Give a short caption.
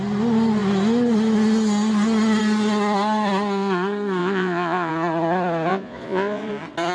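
Motocross dirt bike engine held at high revs, its note wavering up and down as the throttle is worked.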